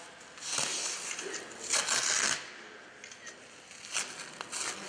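Elastic adhesive bandage being pulled off its roll and wrapped around an ankle, in short rasping tearing bursts, the loudest about two seconds in.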